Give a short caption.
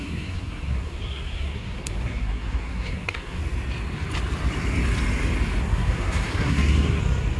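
Motor vehicle noise.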